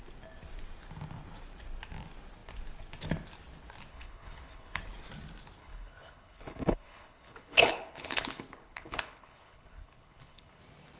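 A silicone spatula stirs and scrapes thick almond cream around a glass bowl with soft, squelching, sticky sounds. The cream is then scraped into a plastic piping bag, and the bag crinkles loudly a few times about seven and a half to eight and a half seconds in.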